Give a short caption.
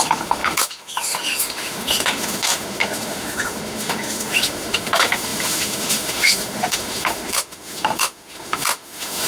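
SOYI pneumatic brad nailer shooting brads into MDF, heard as sharp single clacks at irregular intervals, mixed with knocks of loose MDF strips being handled.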